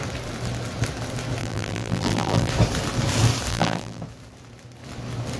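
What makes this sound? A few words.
frying pan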